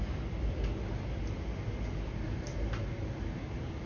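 Steady low rumble of an MTR Tuen Ma Line train running, heard from inside the passenger car, with a couple of faint clicks.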